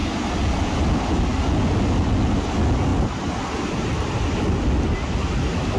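Steady, heavy rush of Niagara Falls' water plunging into the gorge, with wind buffeting the microphone.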